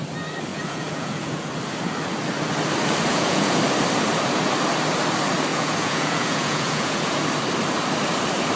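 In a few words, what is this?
ocean waves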